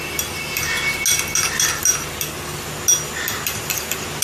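Metal spoon stirring thick yogurt in a glass bowl, clinking irregularly against the glass rim and sides.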